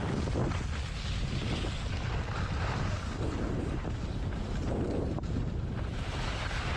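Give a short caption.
Wind buffeting a helmet-mounted action camera's microphone at skiing speed, a heavy steady rumble. Over it, the hiss and scrape of skis sliding over packed snow swells and fades with the turns.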